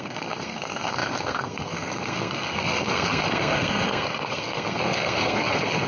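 Heavy storm rain and wind beating on a tent, heard from inside, a dense patter of many small hits that grows louder about two and a half seconds in.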